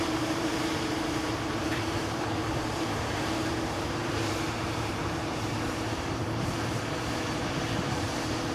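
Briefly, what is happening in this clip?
Quadcopter drone's propellers humming steadily overhead, a held low tone over a steady rushing noise.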